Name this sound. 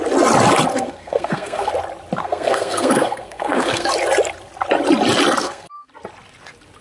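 wading footsteps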